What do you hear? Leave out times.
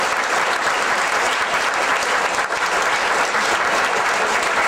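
Audience applauding: many people clapping at once, dense and steady.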